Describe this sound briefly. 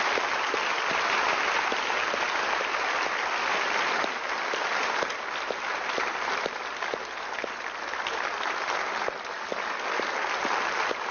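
Audience applauding.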